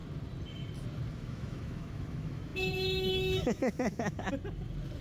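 A vehicle horn honks once, a steady tone lasting just under a second, over continuous street traffic noise. It is followed by about a second of quick, wavering higher sounds.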